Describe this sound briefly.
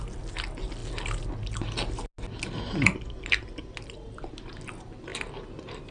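A person chewing a mouthful of mutton biryani close to the microphone, with a steady run of small wet mouth clicks and smacks.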